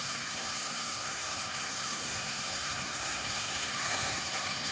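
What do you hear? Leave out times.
Cordless drill driving a self-drilling metal screw through a metal pipe strap.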